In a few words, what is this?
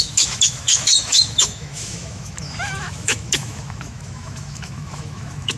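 monkey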